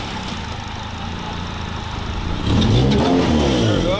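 Acura RSX's K24 four-cylinder engine idling steadily, then revved once about three seconds in, its pitch rising and falling back. The engine is being run to check the charging system, and the alternator is found to be going bad.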